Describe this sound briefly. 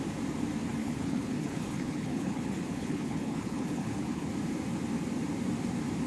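Steady low rumble of cabin noise inside a Boeing 777-300ER airliner lining up on the runway, its jet engines and air conditioning running at an even level.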